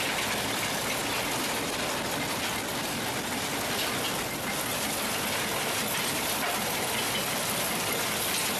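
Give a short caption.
Ore-processing plant machinery running: a rock crusher and belt conveyors make a loud, steady mechanical clatter and rumble with no pauses.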